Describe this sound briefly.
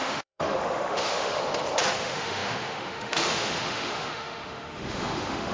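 Skateboard wheels rolling over the concrete floor and ramps, a loud, rough, continuous noise close to the microphone.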